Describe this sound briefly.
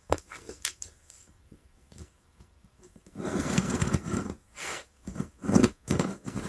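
Scissors cutting and scraping through packing tape on a cardboard shipping box, with rustling of the box in irregular scratchy bursts.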